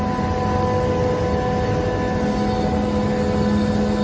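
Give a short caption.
TYMCO regenerative-air street sweeper running as it sweeps, a steady engine and blower hum with steady whining tones over the rush of air and brooms.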